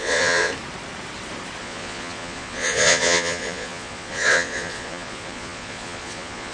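A woman's soft, audible breaths close to the microphone: three short breaths, near the start, about three seconds in and about four and a half seconds in, with quiet gaps between.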